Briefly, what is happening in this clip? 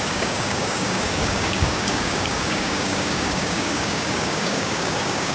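Steady, even hiss of water noise, with a few faint light ticks.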